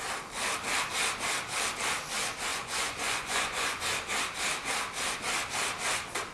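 A 3/16-inch ABS plastic sheet rubbed by hand on coarse sandpaper (belt-sander belts glued flat to a desk), with even, rapid back-and-forth rasping strokes. The edge is being sanded flat to take out a low spot before solvent welding. The strokes stop near the end.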